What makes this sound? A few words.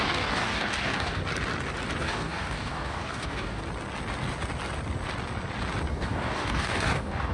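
jet engine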